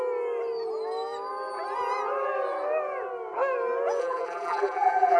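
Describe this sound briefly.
Several gray wolves howling together in chorus: overlapping long howls at different pitches that glide up and down.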